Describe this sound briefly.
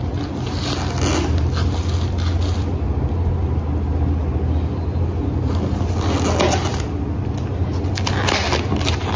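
Thin plastic carrier bag rustling and crinkling in irregular bursts as takeaway food packets are handled and pulled out, with a few sharp knocks.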